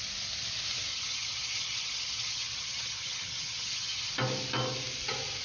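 Diced onions and mushrooms sizzling in oil and butter on a Blackstone steel flat-top griddle, a steady hiss. Over the last second and a half a metal spatula clacks and scrapes against the griddle top a few times as the vegetables are stirred.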